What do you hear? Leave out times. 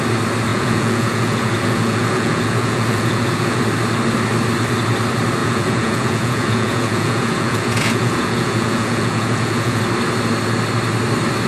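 Homemade RepRap-style 3D printer running a print: a steady whirring hum from its fans and stepper motors.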